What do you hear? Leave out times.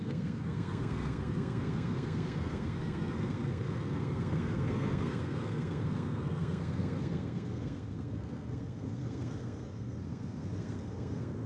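Steady road and engine noise inside the cab of a vehicle driving at highway speed.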